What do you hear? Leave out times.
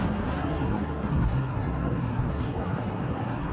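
City street ambience: a steady hum of traffic, with a few faint, short high chirps.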